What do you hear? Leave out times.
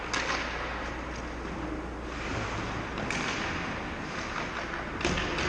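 Ice hockey arena sounds: a handful of sharp knocks from sticks and pucks echoing through the rink.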